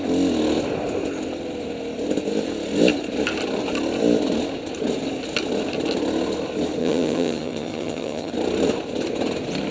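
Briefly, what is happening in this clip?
Two-stroke dirt bike engine on the riding bike, revving up and down over and over as it works along a twisty trail. A few sharp knocks and rattles from the bike going over bumps.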